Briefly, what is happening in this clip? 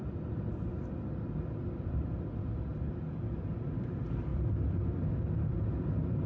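A car driving on a paved road, heard from inside the cabin.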